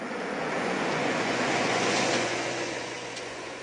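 A car pulling into a driveway, its engine and tyres swelling over the first two seconds and then fading, over a low steady hum.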